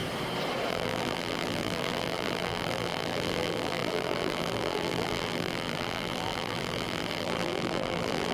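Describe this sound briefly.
Large horizontal mill steam engine running steadily.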